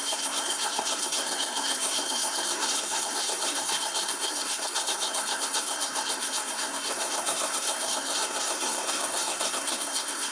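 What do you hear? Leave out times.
Slitting saw on a lathe arbor cutting through a soft-soldered bar of bearing brass. It is a steady, high ringing metal cut with a fast, even pulsing.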